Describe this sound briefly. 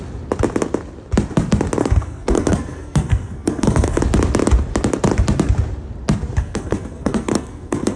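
Aerial firework shells bursting in a rapid barrage.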